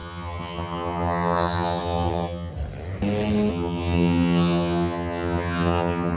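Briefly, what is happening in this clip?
A radio-controlled model airplane's engine and propeller running. The pitch shifts up and down.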